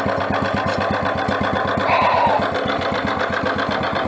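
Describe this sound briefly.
Four-stroke motorized bicycle engine idling steadily, an even, rapid run of firing pulses.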